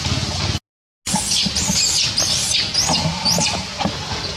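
Baby long-tailed macaque giving a quick run of about six high squeaks, each rising and falling in pitch, the calls of a hungry infant at its mother. A low steady rumble comes before them, broken by a moment of dead silence.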